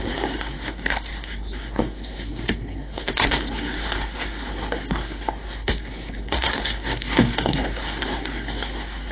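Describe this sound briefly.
Soft gym chalk blocks, dusted with baby powder, being crushed and crumbled between the hands. A scatter of short, sharp crunches with powdery crumbling in between.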